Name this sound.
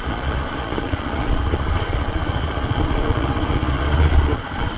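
ATV engine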